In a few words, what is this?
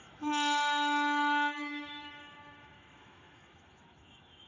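train horn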